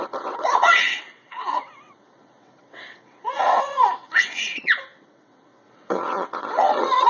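A man making funny fart-like noises with his mouth in three bursts, with a baby's giggles and high squeals between and after them.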